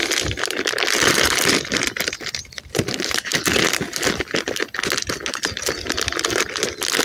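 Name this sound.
plastic bag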